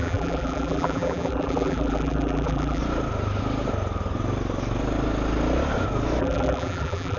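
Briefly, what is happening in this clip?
Dual-sport motorcycle engine running at low to middling revs while climbing a gravel track.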